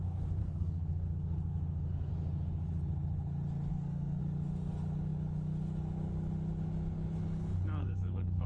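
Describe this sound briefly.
2006 Ducati Monster 620's air-cooled L-twin engine running steadily at highway cruising speed.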